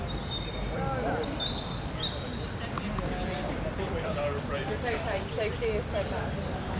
Soundscapes > Nature
Cardiff - Walk From Bute Park To Cardiff Castle
Cardiff, City, Citycentre, urban, fieldrecording